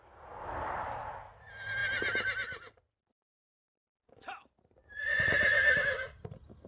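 Horse whinnying twice: a wavering neigh about two seconds in and a louder one about five seconds in. Irregular hoofbeats follow near the end.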